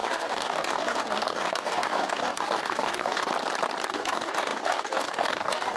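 A small crowd applauding, many hands clapping steadily at a fairly even level.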